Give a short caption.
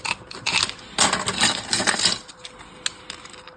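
Aviation tin snips cutting the gold edge-connector fingers off RAM memory sticks: runs of sharp clicks and snaps as the blades bite through the circuit board, in bursts with short pauses between.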